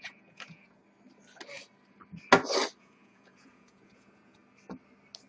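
Trading cards being handled and set down on a glass tabletop: scattered light clicks and rustles, with one louder, noisier sound of about half a second at the midpoint.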